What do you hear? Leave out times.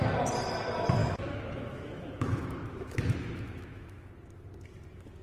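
Basketball bouncing on a hardwood gym floor, with players' voices calling out across the court, echoing in a large hall.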